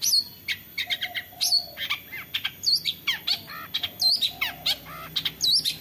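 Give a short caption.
Long-tailed shrike (cendet) calling its repeated sharp 'toet toet' notes.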